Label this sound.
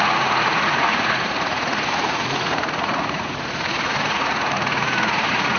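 helicopter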